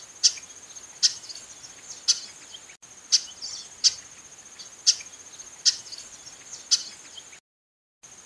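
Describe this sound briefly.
Female chestnut-capped blackbird (Chrysomus ruficapillus) calling.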